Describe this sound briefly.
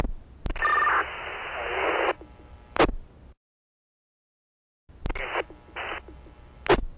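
Fire department two-way radio transmission coming through as nothing but static, too weak to be readable.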